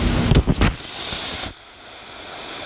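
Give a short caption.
Circular saw motor running with a steady whine, heard from a camera mounted on the saw.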